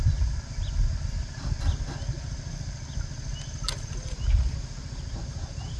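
Wind buffeting the microphone in irregular low gusts, strongest just after the start and about four and a half seconds in, with faint scattered chirps and a single sharp click about four seconds in.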